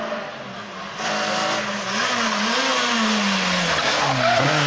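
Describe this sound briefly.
Renault Clio rally car's engine racing through a hairpin.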